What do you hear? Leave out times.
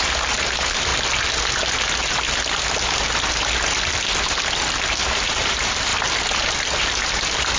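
Steady rain falling on wet paving stones and puddles, an even hiss dotted with the small ticks of single drops.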